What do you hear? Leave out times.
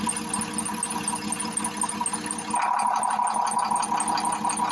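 Cummins ISC six-cylinder diesel engine of a motorhome idling steadily on its first start after a radiator, coolant and transmission-cooler job.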